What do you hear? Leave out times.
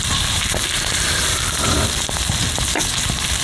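A thick wagyu steak sizzling loudly in a hot iron frying pan, seared fat edge first to render out the beef fat.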